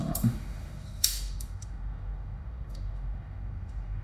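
A few sharp metallic clicks from a hand brake line bender being handled and set on the line, the loudest a little over a second in, over a low steady hum.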